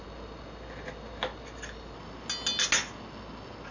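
Metal knife clinking against a ceramic plate while cake is cut on it: a couple of light taps, then a quick run of sharper clinks, the loudest about three seconds in.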